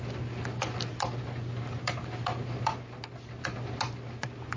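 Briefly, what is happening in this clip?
Homemade glue slime being poked and squeezed by fingers, giving off sharp, irregular clicks and pops, over a low steady hum.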